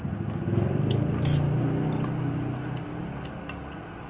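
Spoons and forks making light clicks against the metal pans while eating, over a low steady hum that swells about half a second in and fades toward the end.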